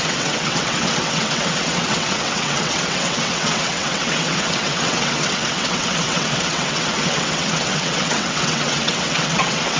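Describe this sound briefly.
Steady heavy rain falling on forest leaves, a dense even patter of drops.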